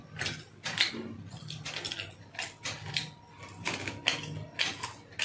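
A man chewing and smacking his lips while eating rice by hand, heard as a string of short irregular clicks, a few each second.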